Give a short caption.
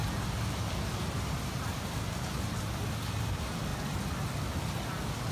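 Steady rain falling on concrete rooftops, an even hiss with a low rumble underneath.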